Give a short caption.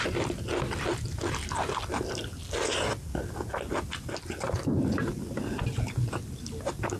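Close-up, irregular crunching and chewing of mouthfuls of fish curry with steamed rice and raw onion, eaten by hand.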